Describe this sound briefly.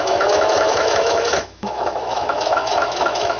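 Singer electric sewing machine running a straight stitch, its motor humming under quick, even needle ticks.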